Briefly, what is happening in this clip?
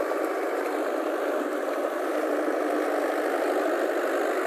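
Mahindra tractor's diesel engine running steadily as the tractor drives on cage wheels through deep mud. The sound is thin, with no deep bass.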